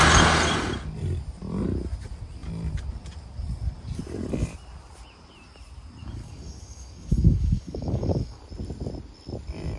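A side-by-side UTV driving, with its engine hum and a rush of wind, cutting off about half a second in; then American bison grunting close by, a run of short low grunts, the loudest about seven seconds in.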